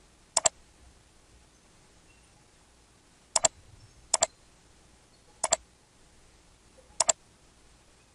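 Computer mouse clicks, five in all at uneven spacing of about one to three seconds, each a quick double tick.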